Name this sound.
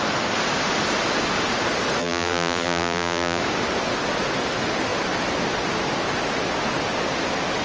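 waterfall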